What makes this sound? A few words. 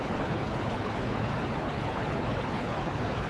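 river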